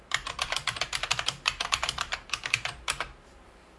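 Typing a password on a computer keyboard: a quick run of keystrokes for about three seconds, stopping shortly before the end.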